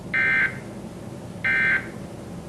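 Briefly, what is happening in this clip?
Emergency Alert System end-of-message code from the Sage EAS ENDEC.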